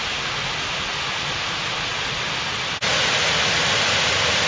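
Water pouring over Ladybower Reservoir's bellmouth overflow (the 'plughole') and down its shaft at full flow: a steady rushing noise, 'one hell of a noise'. It drops out for an instant about two and a half seconds in and comes back louder and brighter.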